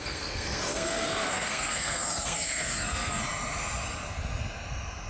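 Electric ducted fan of an FMS F-86 Sabre 80mm RC jet, a loud high whine that climbs steeply in pitch in the first second as the throttle is pushed up, as for the go-around of a touch and go. It holds at its top pitch while the jet passes close, loudest two to three seconds in, then fades about four seconds in as the jet moves away.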